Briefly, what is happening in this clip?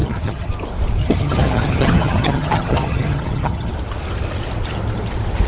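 Wind buffeting the microphone over water lapping among shoreline rocks, with scattered short clicks and knocks.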